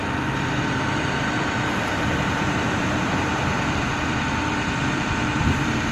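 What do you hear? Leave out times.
Ford 6.4L Power Stroke diesel idling with the PTO-driven hydraulic system running while the Altec AT37-G boom is lowered and stowed, a steady high whine riding over the engine.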